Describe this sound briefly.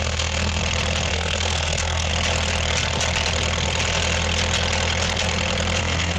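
Skid steer engine running steadily close by.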